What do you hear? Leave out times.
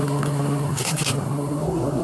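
Low rumble of an approaching freight train's diesel locomotives, still out of sight, slowly growing louder.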